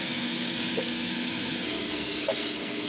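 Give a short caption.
Spicy-marinated chicken and cabbage sizzling in a frying pan on a gas stove, stirred with a spatula, with small scraping clicks over the steady sizzle.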